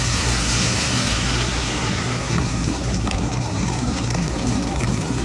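A stream of water pouring steadily into a stainless steel cooking pot of sautéed chicken pieces, filling it for boiling, with a steady low hum underneath.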